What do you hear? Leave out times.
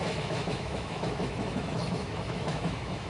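Model train running on its track layout: a steady low rumble with irregular clicking.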